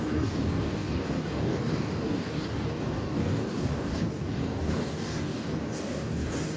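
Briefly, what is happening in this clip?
Freight cars of a passing manifest train, covered hoppers and autorack cars, rolling by in a loud, steady rumble and rattle of steel wheels on rail.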